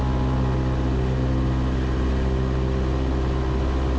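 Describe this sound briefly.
Cessna 172 Skyhawk's piston engine and propeller running at cruise power, heard from inside the cabin as a steady drone.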